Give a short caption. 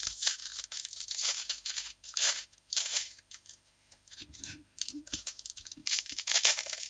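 Trading card packs being torn open, their foil wrappers tearing and crinkling in bursts.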